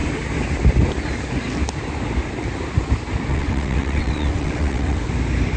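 Wind buffeting the microphone outdoors: an uneven low rumble, with a couple of soft bumps about one second and three seconds in.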